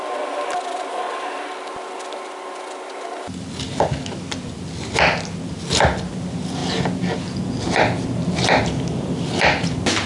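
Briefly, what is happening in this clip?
Small knife cutting and peeling a golden kiwi on a plastic cutting board.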